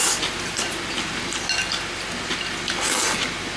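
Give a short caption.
A man slurping ramen soup and noodles straight from the bowl, four slurps with the first and third the longest. A few light clicks of chopsticks against the ceramic bowl fall between them.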